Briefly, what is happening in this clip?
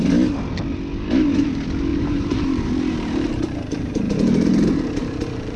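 Dirt bike engine revving up and down repeatedly as it is ridden along a trail, with the pitch rising and falling through the throttle changes.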